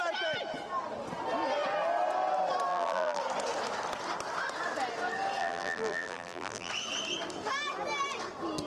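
Overlapping shouts and calls of children and spectators during a youth football match, with no clear words, in a large air-dome sports hall.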